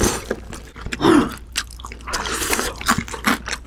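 Crispy fried chicken being bitten and chewed close to the microphone, a run of irregular crunches and crackles from the fried coating.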